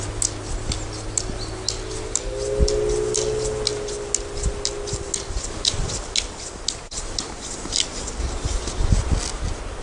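Nordic walking poles and boots on crusted snow: a run of sharp clicks and crunches, about three a second, over a low rumble.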